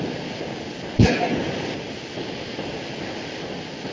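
Low steady hiss from an open video-call microphone, broken once, about a second in, by a single short sharp burst that fades quickly.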